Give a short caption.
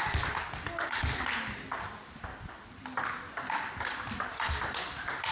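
Table tennis rally.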